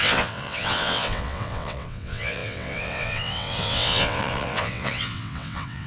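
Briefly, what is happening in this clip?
Losi Baja Rey electric RC trophy truck, on a 3S LiPo, driving hard on dirt. Its motor and drivetrain give a whine that rises in pitch with each burst of throttle, several times over, mixed with tyres scrabbling and crunching on the loose dirt.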